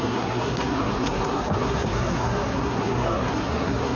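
Steady city street traffic noise, with two light knocks in close succession around the middle.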